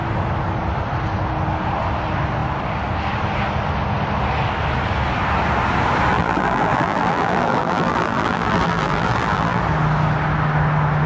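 Gulfstream business jet's twin jet engines running at taxi power as it rolls past, a steady jet rush that swells about eight seconds in and then eases, with a low steady hum coming in near the end.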